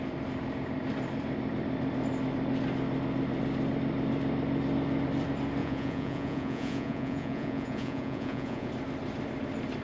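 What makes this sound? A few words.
bus engine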